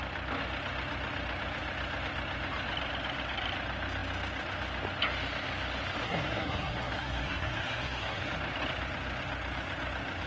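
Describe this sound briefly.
Diesel engines of YuMZ EO-2621 tractor backhoes running steadily under digging work, with a few short sharp knocks.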